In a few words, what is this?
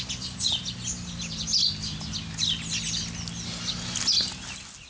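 bird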